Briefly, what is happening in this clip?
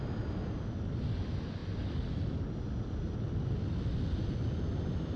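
Onboard sound of an E-flite Opterra flying wing in flight: heavy wind rush over the airframe with a thin, high, steady whine from its electric motor and propeller, wavering slightly in pitch.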